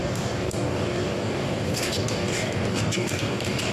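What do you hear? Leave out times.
Raw crab shells cracking and snapping as they are pulled apart by hand, in scattered sharp clicks, over a steady hum.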